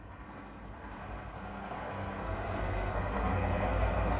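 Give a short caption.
Passenger train approaching.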